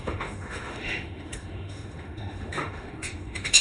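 A Chihuahua and a conure playing on a hardwood floor: scattered light clicks, scuffles and squeaks, with a loud burst of sharp, high, squeaky sounds near the end.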